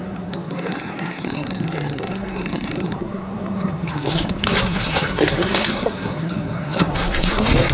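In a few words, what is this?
fish splashing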